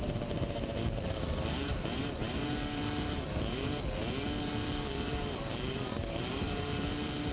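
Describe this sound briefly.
Vintage McCulloch 100cc two-stroke kart engine running flat out, heard from on board.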